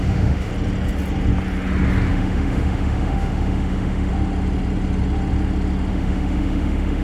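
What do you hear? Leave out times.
Mercedes-AMG C43's 3.0-litre twin-turbo V6 idling with a steady low hum.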